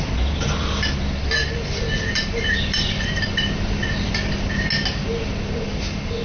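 Metal spoon stirring oil and water in a glass mixing bowl, clinking against the glass again and again with a light ringing tone while the salt is dissolved in the liquid. The clinks come in a quick irregular run and stop about five seconds in.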